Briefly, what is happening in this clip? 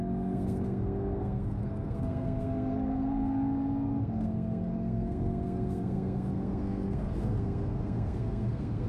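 2014 VW Golf VII R's turbocharged four-cylinder engine, heard from inside the cabin over road and wind noise.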